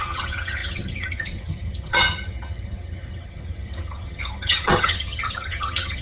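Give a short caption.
Water sloshing and dripping as raw mutton chunks are rinsed by hand in a pot of water, with three sharp clinks of meat or hands against the pot and plate.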